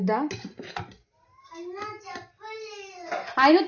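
A child talking in several short phrases, high-pitched, with a few light clinks of dishes.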